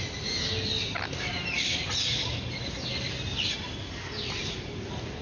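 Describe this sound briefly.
Many small cage birds chirping together in an aviary: a dense, overlapping flurry of short high chirps and quick falling whistles, with a couple of sharper squawks standing out, over a steady low hum.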